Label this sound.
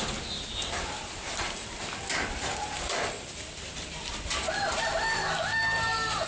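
rooster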